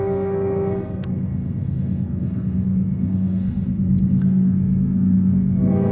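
CSX diesel freight locomotive sounding its multi-tone air horn for a grade crossing: one blast cuts off about half a second in and another starts near the end. Between them the locomotive's engine drones steadily, working at full power as the loaded coal train approaches.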